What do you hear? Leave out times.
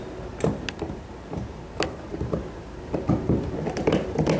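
Hand screwdriver tightening the screws of a plastic ceiling supply-air outlet, giving scattered clicks and scrapes.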